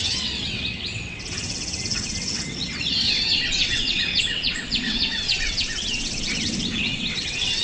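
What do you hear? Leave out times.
Birds chirping and singing together, a dense chorus of many short, overlapping high notes over faint outdoor background noise.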